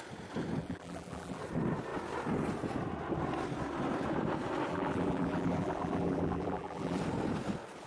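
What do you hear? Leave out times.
Wind buffeting the camera microphone in uneven gusts, a rumbling hiss that swells and drops.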